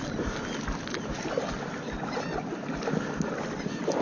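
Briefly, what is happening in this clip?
Wind rushing over the microphone and water noise on a small boat under way.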